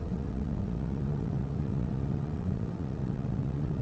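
A vehicle engine idling: a steady low hum.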